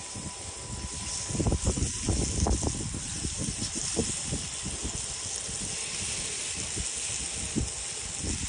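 Raw tuna steaks sizzling on a hot gas grill, a steady hiss, with low bumps and rumbling loudest about one and a half to two and a half seconds in.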